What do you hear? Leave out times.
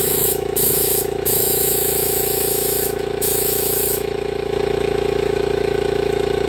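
Air spray gun hissing as it sprays primer surfacer.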